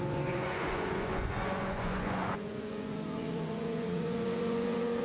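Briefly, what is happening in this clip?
Sport motorcycle engines accelerating hard past, the note climbing again and again with a quick drop in pitch at each gear change, repeated several times as the bikes pass.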